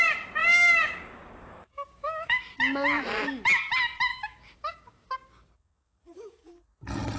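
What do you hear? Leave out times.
A run of different animal calls in turn: high, thin peeps and quick repeated honks from a Canada goose family with goslings.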